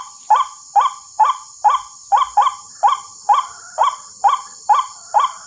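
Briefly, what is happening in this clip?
Recorded white-breasted waterhen (ruak-ruak) call played as a lure.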